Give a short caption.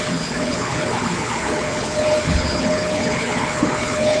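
Shark upright vacuum running steadily as it is pushed over carpet.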